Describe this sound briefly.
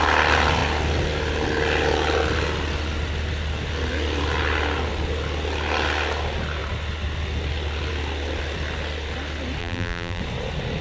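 Single-engine propeller light plane at full power on its takeoff roll, a steady engine and propeller drone that fades slowly as the plane moves away down the runway.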